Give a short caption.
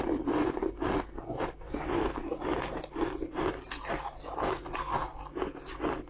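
A person biting and chewing pink-tinted blocks of frozen ice, with repeated sharp, crackling crunches.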